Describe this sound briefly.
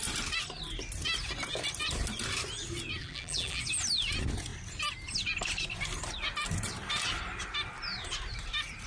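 A colony of zebra finches calling, many short chirps overlapping throughout, with occasional brief low thumps.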